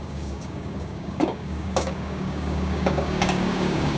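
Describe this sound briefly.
Avian Brands paint mixing machine running, spinning a can of freshly tinted paint with a steady mechanical rumble.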